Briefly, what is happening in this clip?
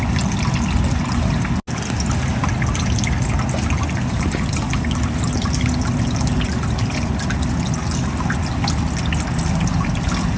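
Clear, rocky stream running over a small cascade: steady rushing and splashing of water close up.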